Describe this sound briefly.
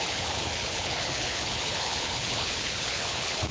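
Steady rush of falling and splashing water from an indoor waterpark's spray features and play structure, with a background din of voices.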